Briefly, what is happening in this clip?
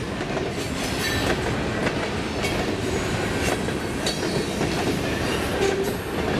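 Freight cars rolling past close by: centerbeam flatcars loaded with lumber.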